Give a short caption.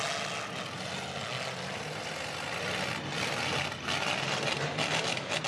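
Several full-size demolition derby cars' engines running hard and revving up and down together, with sharp crashes now and then as cars collide.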